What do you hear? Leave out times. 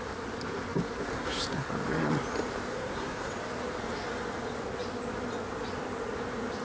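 Many honey bees buzzing steadily as the frames of an opened nuc are handled.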